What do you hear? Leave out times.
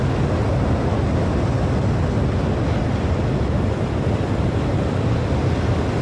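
Steady rush of sea surf and wind, with wind rumbling on the microphone.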